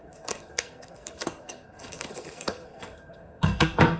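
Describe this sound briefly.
Scissors cutting and scraping at the packing tape of a cardboard shipping box, a scatter of short clicks and scrapes.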